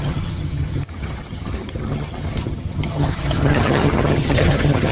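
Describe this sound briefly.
Wind buffeting the camera microphone over the rumble of a Nicolai mountain bike's tyres on a dirt trail at speed.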